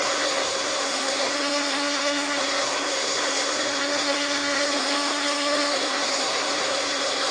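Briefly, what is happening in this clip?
Electric hand mixer running steadily, its beaters whisking an egg-and-sugar mixture in a glass bowl over simmering water.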